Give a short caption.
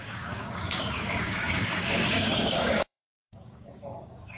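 Several short, high, downward-sliding chirps or squeaks.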